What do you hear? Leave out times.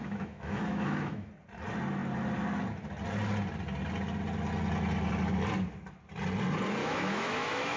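Chevelle SS's V8 revving hard through a burnout with the rear tyres spinning. The revs climb and fall again and again.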